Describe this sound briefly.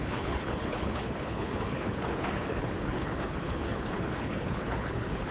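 New York City subway train running on an elevated steel line, its wheels clattering over the rail joints.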